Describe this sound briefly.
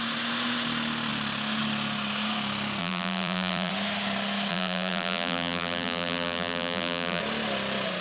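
Pro Stock pulling tractor's turbocharged diesel engine at full throttle under the load of a weight-transfer sled.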